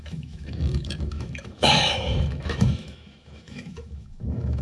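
Chrome bathtub spout being twisted by hand onto its threaded pipe: low handling rumble with small scrapes and clicks of metal and hand against it. About two seconds in comes a short, loud, breathy sound.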